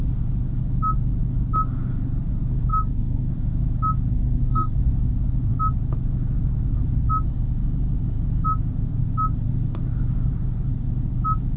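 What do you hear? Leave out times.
Short single beeps, all at the same pitch, from the Genesis G70's infotainment and settings controls, about twenty at irregular intervals as settings are changed, with a few faint button clicks. Underneath runs the low steady hum of the idling 2.0-litre turbocharged four-cylinder engine.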